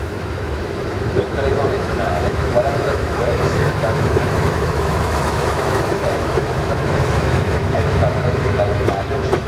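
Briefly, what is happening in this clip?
ALn 663 diesel railcar approaching and passing close.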